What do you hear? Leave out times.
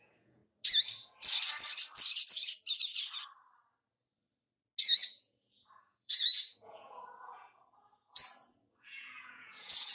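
Male olive-backed sunbird singing in about a dozen short, high-pitched bursts separated by brief pauses. Each burst opens with a sharp rising note and runs on into a fast chattering trill.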